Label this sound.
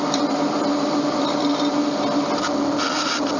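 band saw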